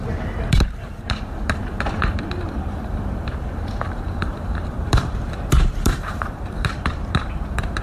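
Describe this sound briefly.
A football being kicked and juggled on hard pavement: irregular sharp thumps of foot on ball and ball bouncing on the ground, over a steady background hiss.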